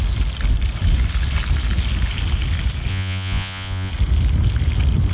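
Wind rumbling on the microphone over the steady sizzle of fish frying in a pan over a campfire, with a few light clicks of metal tongs against the pan.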